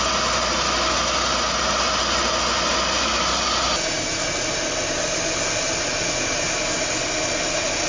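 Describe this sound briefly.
Bissell SpotClean Pro portable carpet extractor running, its vacuum motor and hand tool giving a steady suction hiss as the tool is drawn across cloth seat upholstery, spraying rinse water and sucking it back out.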